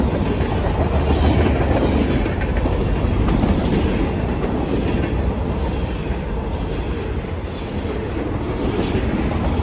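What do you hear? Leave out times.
Freight cars of a CSX freight train rolling past at speed: a steady loud rumble, with the wheels clicking over rail joints in quick clusters.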